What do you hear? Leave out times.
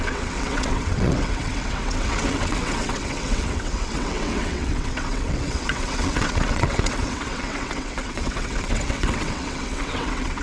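Mountain bike riding fast down a dirt and gravel trail: tyres rolling over loose stones and the bike rattling, with a steady low rumble of wind on the microphone.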